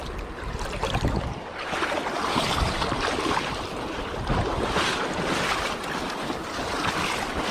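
Fast-flowing creek water rushing and splashing around an angler's waders, with wind buffeting the microphone in gusts.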